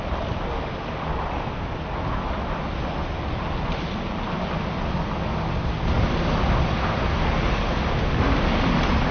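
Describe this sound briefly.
Wind rushing over the microphone of a moving bicycle-mounted camera, with steady road rumble from the city street underneath.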